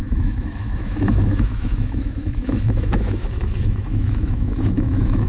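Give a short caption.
Steady low wind rumble on the microphone of a camera riding on a cyclocross bike moving over bumpy frozen grass and leaves, with a few faint ticks and rattles from the bike.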